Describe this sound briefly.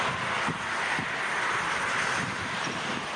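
Miniature live-steam locomotive hissing steam, with a busy run of clicks and knocks as it pulls off a turntable. After an abrupt cut, a steadier hiss of steam.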